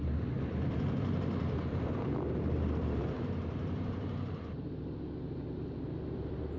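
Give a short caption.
Four-wheel-drive vehicle engines working on a steep rutted dirt track, revs rising and falling.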